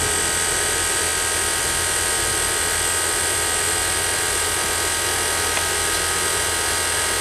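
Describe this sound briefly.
Refrigeration vacuum pump running steadily with a constant mechanical whine, evacuating the air conditioner's refrigerant circuit.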